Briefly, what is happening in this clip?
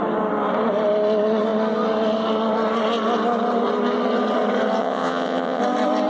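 A pack of Turismo Carretera race cars running through a corner. Several engines overlap, their notes rising and falling in pitch as they brake and accelerate.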